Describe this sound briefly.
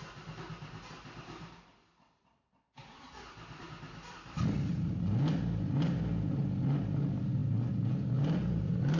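1982 Pontiac Trans Am's carbureted LS1 V8 with a Torquer V3 cam, started for the first time on a new build.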